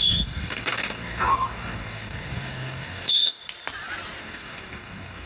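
Two sharp firecracker bangs about three seconds apart, the second the loudest, each followed by a brief high ringing, with a quick run of smaller cracks between them.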